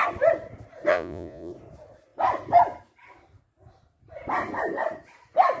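Dog barking repeatedly, some barks in quick pairs, with a short pause around the middle.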